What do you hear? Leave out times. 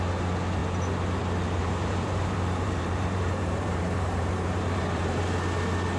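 Kubota combine harvester running steadily.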